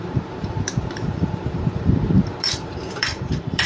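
Steel spoon clinking against small ceramic bowls as spices are scooped and tipped into a mixing bowl: a few sharp clinks, most in the second half, over a steady fan hum.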